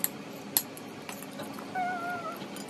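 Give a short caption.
A few sharp clicks of a small plastic fork against a salad bowl, over a steady low room hum.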